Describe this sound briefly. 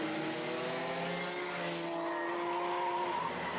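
Several two-stroke Rotax Max kart engines (SODI karts, 28 hp) overlapping, each pitch falling as a kart brakes into a corner and rising again as it accelerates out.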